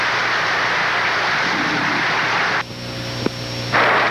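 Audience applauding, a dense steady wash of clapping that drops out for about a second shortly before the end, with a single click in the gap.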